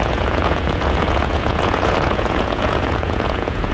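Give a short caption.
Heavy rain falling steadily on hard surfaces, a dense even hiss of many drops.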